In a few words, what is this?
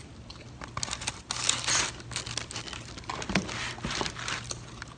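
paper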